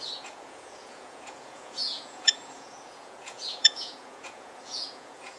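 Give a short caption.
SOEKS radiation dosimeter giving short, sharp, high-pitched clicks at irregular intervals, each one a single detected count at a normal background of about 0.2 µSv/h. Softer bird chirps come in between the clicks.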